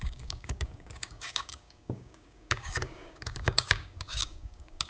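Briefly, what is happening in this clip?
Small metal parts of a Hurst four-speed shifter being handled and worked into the shifter body by hand: irregular light clicks, taps and scrapes of metal on metal, with occasional dull knocks on the bench.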